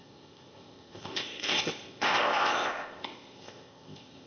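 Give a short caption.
Metal slotted weights clattering as they are handled.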